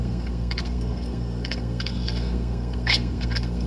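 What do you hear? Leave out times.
Orange-and-white cat chattering, a string of short clicking chirps in irregular runs over a steady low hum.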